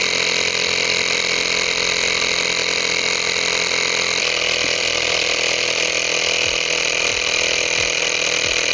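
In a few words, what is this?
tire inflator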